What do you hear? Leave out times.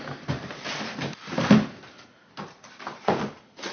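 Cardboard shipping boxes being handled and set down on a wooden floor: a series of scrapes and dull thuds.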